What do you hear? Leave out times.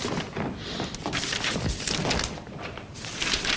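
Sheets of paper rustling and crinkling as they are handled and leafed through, with scattered small clicks and knocks.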